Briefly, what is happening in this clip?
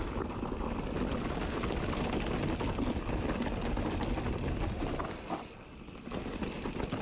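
Scott Ransom 900 mountain bike descending dirt singletrack: tyre rumble over the trail, rattle of the bike and wind buffeting the microphone.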